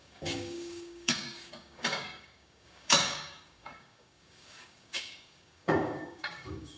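A series of separate metal clicks and knocks from a long wrench being handled and set on the central hub bolt of the front wheel, the loudest a little after 3 seconds in.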